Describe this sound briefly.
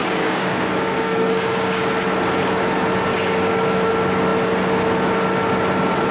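Large industrial wood chipper running steadily with a loud mechanical hum, its chain-slat infeed conveyor moving.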